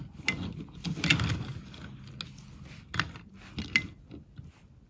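Small die-cast and plastic Matchbox toy vehicles being slid and set down on a tabletop by hand. There are light scrapes and about five sharp little clicks as the cars touch the table and knock against each other.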